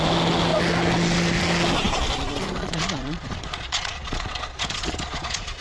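A bus engine running, its low hum rising in pitch at the start and then holding steady before fading out after about two seconds. Then scattered crunching footsteps on snow.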